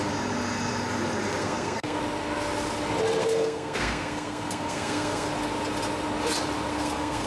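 A metal café chair scraping across a tiled floor with a brief squeal about three seconds in, then a sharp knock as it is set down, over a steady background hum.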